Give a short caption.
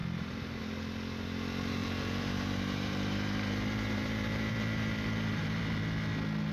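KTM Duke 390's single-cylinder engine running through an Akrapovic Racing Line exhaust under way, its note falling and rising again several times as the throttle is eased and reopened through the gears.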